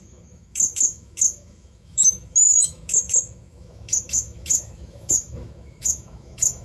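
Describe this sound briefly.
Male blue-crowned hanging parrot (serindit) calling: quick runs of sharp, high chirps in repeated bursts.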